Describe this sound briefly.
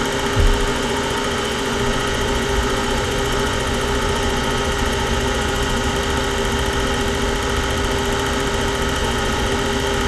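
Home-movie film projector running: a steady motor hum and whir with constant tones.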